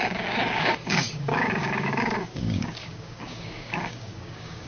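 Three-week-old English bulldog puppies growling at each other as they mouth and play-fight, louder for the first couple of seconds, then fainter.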